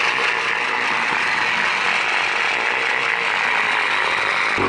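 Small battery motor and plastic gears of a Barbie toy food processor running steadily under load, churning slime in its bowl. A deeper hum joins in near the end.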